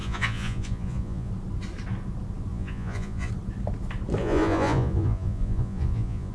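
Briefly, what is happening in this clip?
A Haven TKL mechanical keyboard with an aluminium plate and Cherry-housed switches being handled.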